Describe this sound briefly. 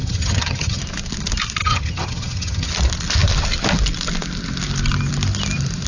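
Small kindling fire of dry twigs crackling with scattered pops, and sticks being shifted on the fire.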